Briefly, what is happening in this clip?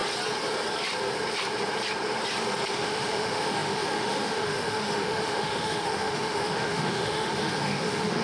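Metal spatula scraping and tossing fried rice around a large wok.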